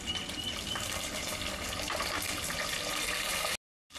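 Hot oil sizzling and crackling in a pan as green chillies, curry leaves and a bay leaf fry and a spoonful of ginger-garlic paste goes in; the sound cuts off suddenly just before the end.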